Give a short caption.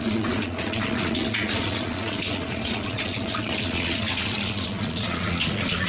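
Handheld shower head running, water spraying steadily into a bathtub with scattered small splashes.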